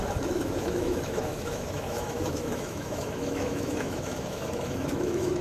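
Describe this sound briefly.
Domestic pigeons cooing, low coos coming and going several times over a steady background hiss.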